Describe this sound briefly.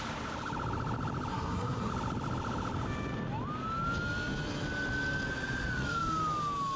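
Police motorcycle siren sounding a fast warble.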